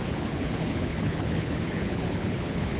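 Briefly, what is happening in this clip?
River water rushing over large rocks in rapids: a steady, even rush of noise.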